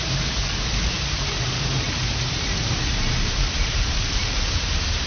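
Rain falling steadily onto a stream, an even hiss with a low rumble underneath.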